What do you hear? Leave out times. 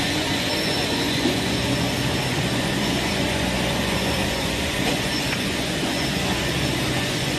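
Steady machine-shop noise from enclosed CNC machining centres running on an automated production line.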